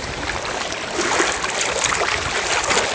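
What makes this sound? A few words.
waves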